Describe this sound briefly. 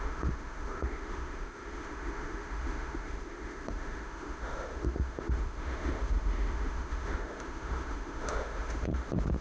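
Bicycle riding along a town street: a low, steady rumble with a faint background hum, broken by a few sharp clicks or knocks.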